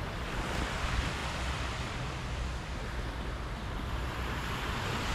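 Waves washing onto a beach, the surf swelling and easing twice, with wind rumbling on the microphone.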